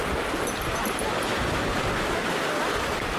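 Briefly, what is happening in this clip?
Steady rushing outdoor noise of wind on the microphone and water along a river shore.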